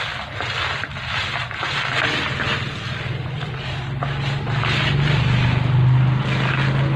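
Small paint roller spreading a wet cement-and-waterproofing texture coat over a wooden speaker cabinet: repeated swishing, sticky rolling strokes with a few sharp clicks, over a steady low hum that grows louder in the second half.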